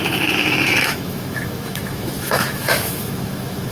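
Soft scraping and rubbing as modelling clay is worked out of a small plastic tub, stopping after about a second, then two sharp plastic clicks about half a second apart as the tubs are set down on the board.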